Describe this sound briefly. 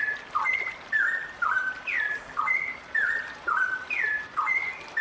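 Female straw-headed bulbul (cucak rowo) singing a long, unbroken run of quick, short sliding notes.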